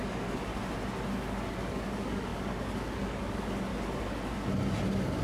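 Heavy vehicle engine running steadily under a noisy background, getting louder and deeper about four and a half seconds in.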